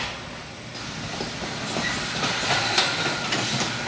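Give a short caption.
Alpine coaster sled running along its tubular steel track, the wheels rumbling and clattering on the rails with short squeaks.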